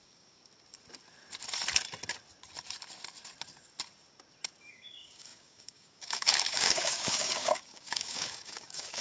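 A hand rummaging through dry wood chips and crumbled birch debris, sifting for spent lead bullets. It makes two bursts of rustling and crackling, one about one and a half seconds in and a longer one just past the middle, with scattered small clicks between them.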